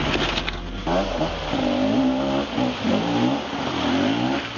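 2013 Beta 250RR two-stroke dirt bike engine revving up and down again and again as it is ridden, the revving starting about a second in.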